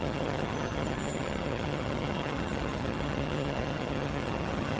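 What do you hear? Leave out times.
Fire engines' diesel engines running steadily.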